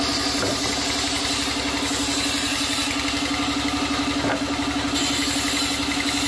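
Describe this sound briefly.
Sawmill band saw machinery running steadily with a pulsing mechanical hum.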